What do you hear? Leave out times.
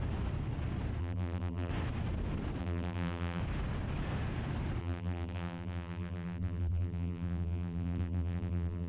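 Motorcycle engine running at a steady cruise, half buried under wind rushing over the microphone.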